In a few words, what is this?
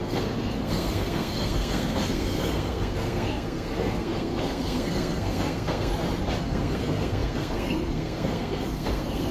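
subway train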